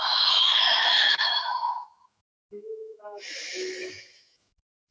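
A woman breathing audibly: a long inhale of about two seconds, then a quieter exhale about a second later.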